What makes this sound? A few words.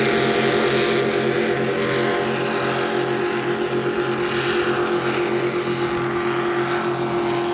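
motorboat engine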